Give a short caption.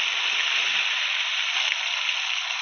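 Small boriola fish shallow-frying in hot oil in a kadai: a steady sizzle with scattered little spits and crackles, and a spatula turning the fish now and then.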